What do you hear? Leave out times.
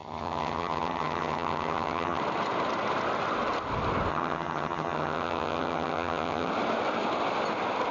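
Ride-on miniature live steam locomotive and its riding cars running along the track, a steady rolling noise throughout.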